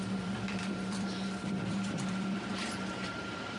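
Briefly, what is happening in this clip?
Workshop sounds during a truck gearbox rebuild: a steady low hum with a faint high tone over it, and scattered sharp metallic clicks and knocks from tools and gearbox parts being handled.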